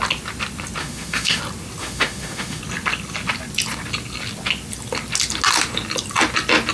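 Close-miked chewing of cold spicy buckwheat noodles: soft, wet mouth sounds with a few sharper crunchy clicks near the end.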